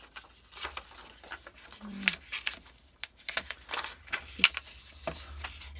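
Sheets of folded copy paper rustling and crinkling as they are handled and unfolded, with light taps and clicks; a longer, higher rustle comes about four and a half seconds in.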